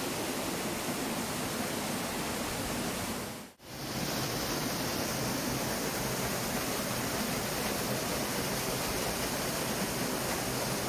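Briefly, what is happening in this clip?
Mountain stream pouring down a small waterfall and over rocks.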